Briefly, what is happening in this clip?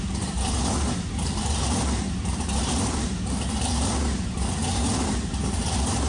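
Supercharged big-block Chevy V8, just started, idling with an even rhythmic lope.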